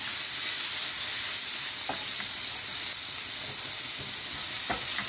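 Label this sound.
frying food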